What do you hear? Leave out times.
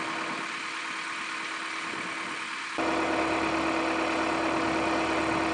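Diesel engine of a backhoe loader running steadily with a held drone.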